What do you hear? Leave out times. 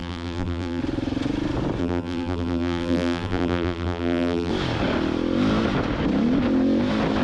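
Husqvarna 701's single-cylinder four-stroke engine being ridden hard off-road, its pitch rising and falling again and again with throttle and gear changes.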